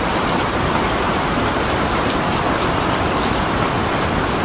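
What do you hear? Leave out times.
Steady rain falling, an even hiss with scattered sharp drop ticks through it; no thunder.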